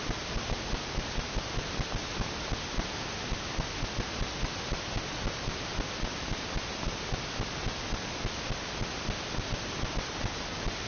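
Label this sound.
static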